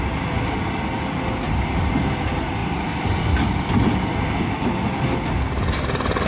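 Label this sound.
engine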